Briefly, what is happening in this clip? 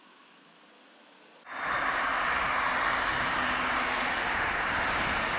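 Road traffic on a multi-lane street: cars and a van driving past close by, a loud steady rush of tyres and engines.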